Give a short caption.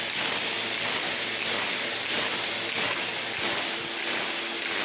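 Shoei 66 Combi 16 paper folding machine, with two buckle plates and two knife folders, running in production. It makes a loud, steady mechanical clatter of rollers, buckles and knives folding sheets, with a fast, even beat.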